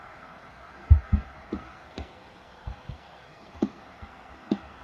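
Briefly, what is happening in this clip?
Computer keyboard keys and mouse buttons being pressed: about a dozen short, separate clicks and taps, some with a dull thud, coming irregularly over a faint steady hiss.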